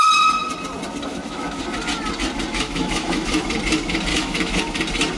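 Machinery running with a regular clatter of about three beats a second over a steady low hum, opening with a brief high tone.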